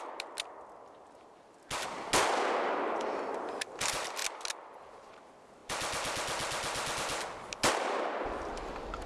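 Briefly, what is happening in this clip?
Gunfire in a firefight.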